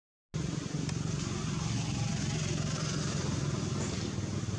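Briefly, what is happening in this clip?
A motor engine running steadily.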